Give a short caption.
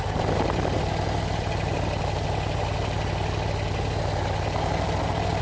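Harley-Davidson touring motorcycle's V-twin engine running steadily at low revs on a dirt forest track, heard from a camera on the bike.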